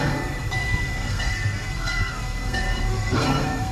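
Steady machine hum over a low rumble, broken by two brief rushes of noise, one at the start and one a little past three seconds in.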